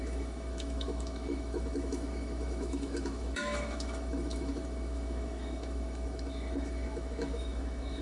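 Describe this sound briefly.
A basting brush dabbing sauce onto chicken wings on a metal wire rack inside a cooker pot: soft scattered taps and ticks.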